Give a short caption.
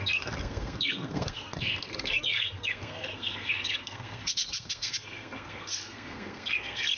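A flock of budgerigars chattering, warbling and chirping all at once: the dense, continuous chatter of a budgie breeding aviary.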